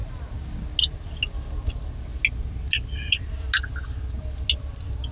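About ten short, sharp clicks at irregular intervals, a knife tip tapping and picking at a snail shell.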